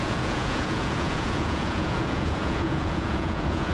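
Steady, loud rushing noise with no distinct events.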